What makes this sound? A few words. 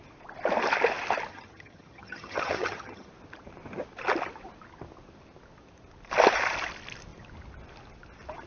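fish splash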